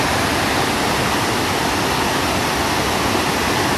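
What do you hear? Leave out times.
Waterfall crashing into its plunge pool: a steady, loud rush of falling water whose level shifts slightly a few times.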